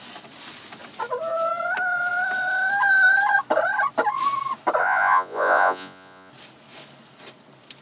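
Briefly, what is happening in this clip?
Chickens clucking and calling in spells, including some long drawn-out calls, with a scatter of short clicks between them.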